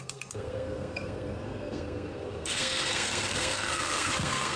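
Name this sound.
frying egg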